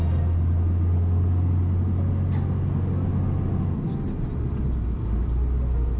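Heavy truck's diesel engine running while driving, heard from inside the cab as a steady low hum; its note drops lower about three and a half seconds in.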